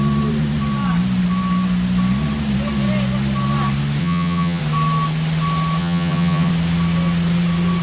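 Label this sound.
reversing alarm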